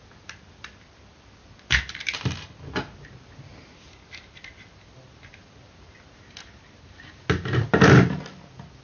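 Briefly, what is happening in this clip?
Plastic Lego bricks and plates clicking as they are handled and pulled apart or pressed together by hand.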